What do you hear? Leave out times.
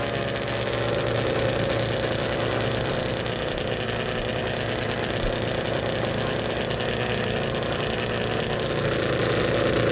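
Vintage racing snowmobile's two-stroke engine heard from on board.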